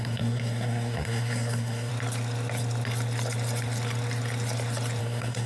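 Metal spoon stirring melting chocolate in a stainless steel bowl: faint scattered clicks and scrapes of the spoon against the bowl, with a slightly louder knock near the end, over a steady low hum.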